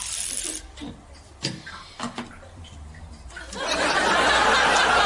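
A few small clicks and knocks, then studio audience laughter swells up loudly about four seconds in.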